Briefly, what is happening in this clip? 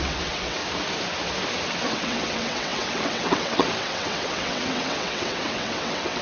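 Steady rain hissing, with a few sharp ticks.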